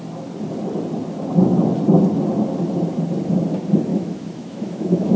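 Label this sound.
thunder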